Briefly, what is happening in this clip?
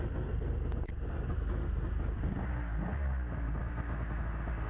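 Yamaha LS2000 jet boat's two-stroke Yamaha GP1200 engines running out of the water on a garden-hose flush.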